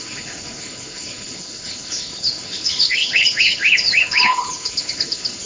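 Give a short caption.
Wild birds calling around a waterhole.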